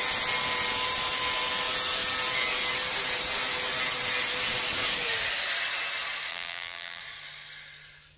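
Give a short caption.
Angle grinder with an abrasive flap disc grinding the steel of a knife blank made from a circular saw blade.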